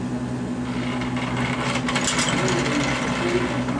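Lionel 164 log loader's electric motor humming steadily as the accessory runs. There is a sharp clack at the start and a short rattle of clicks about two seconds in.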